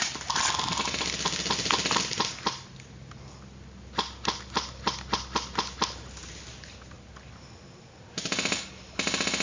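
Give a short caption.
Airsoft electric rifles firing, a CYMA M14 among them: two long full-auto bursts of rapid ticking.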